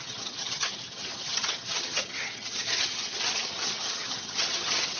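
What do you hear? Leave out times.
Packaging being crinkled and rustled by hand, an irregular run of crackles and sharp crunches with no pauses, over a faint steady low hum.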